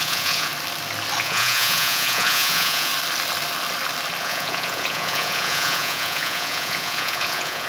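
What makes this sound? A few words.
simmering sauce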